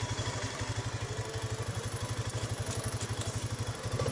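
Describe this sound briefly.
ATV engine running steadily at low revs, close to the microphone, with no big revs or pauses.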